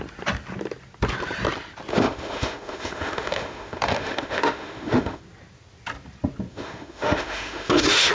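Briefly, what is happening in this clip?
Cardboard collector box and its clear plastic blister tray being handled and opened by hand: irregular rustling and crinkling of packaging, with scattered sharper knocks and taps.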